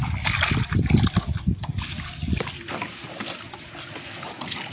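Water splashing and sloshing out of a cut plastic-bottle fish trap as it is lifted from shallow water, for about the first two and a half seconds, then fainter rustling and knocks as the bottle is handled.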